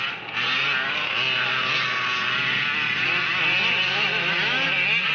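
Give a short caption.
Several 1/5-scale gas RC buggies' small two-stroke engines revving up and down together as they race, their pitches rising and falling over one another.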